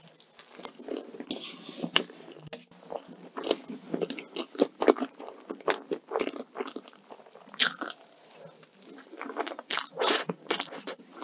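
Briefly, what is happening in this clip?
Close-miked eating sounds: a person chewing and smacking mouthfuls of soft chocolate cream cake, with many irregular small wet clicks.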